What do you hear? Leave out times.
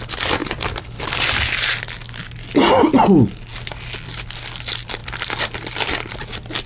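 Trading card pack wrappers being torn open and crinkled, over and over, as packs of Panini Donruss football cards are ripped.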